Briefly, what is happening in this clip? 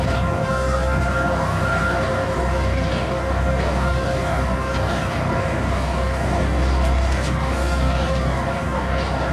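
Tour boat's engine running steadily, a low rumble with a steady whine over it, with wind buffeting the microphone on the open deck.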